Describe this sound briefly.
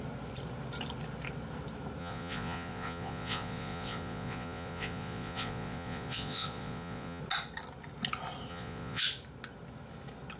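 A man eating with his mouth full.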